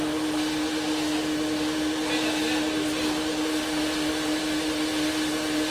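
Motor-driven water pump running steadily with an even hum, drawing floodwater out through a thick suction hose.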